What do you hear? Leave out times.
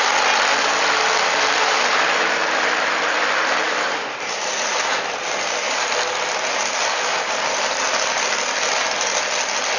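Supercharged engine of a two-wheel-drive pulling truck idling steadily as the truck moves slowly.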